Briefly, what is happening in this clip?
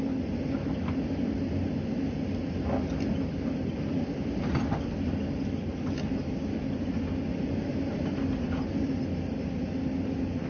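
Hyundai crawler excavator's diesel engine running steadily under load as its bucket digs into earth and rock, with a few scattered knocks and scrapes of stones.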